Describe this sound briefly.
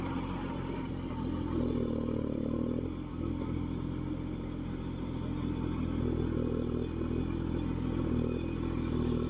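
Kubota mini tractor's diesel engine running steadily at an even speed.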